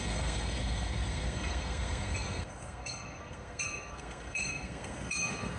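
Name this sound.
commuter train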